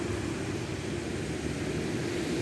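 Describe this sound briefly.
Road traffic on a busy street: cars and motorbikes passing, a steady engine and tyre hum with a vehicle's drone that rises slowly in pitch now and then.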